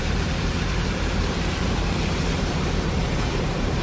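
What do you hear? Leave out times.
Car engine running at low speed while the tyres push through shallow floodwater, heard from inside the cabin. There is a steady low hum under an even wash of water noise.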